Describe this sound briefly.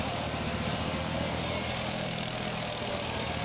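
Yamaha ATV engine running steadily as the quad drifts in circles on ice, its pitch gently rising and falling with the throttle.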